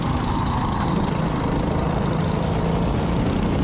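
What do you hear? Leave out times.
Briggs & Stratton LO206 four-stroke single-cylinder kart engine running hard under racing load.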